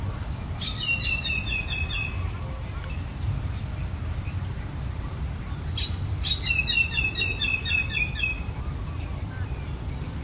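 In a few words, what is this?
bird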